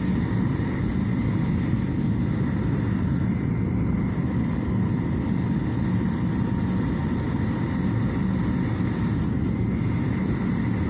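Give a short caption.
Waste-oil foundry burner firing flat out into the furnace.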